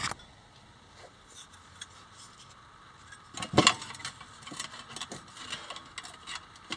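Sheet metal handled against a metal pipe: a single sharp clank about four seconds in, then light metallic clinks and scraping as the thin sheet is wrapped around the pipe.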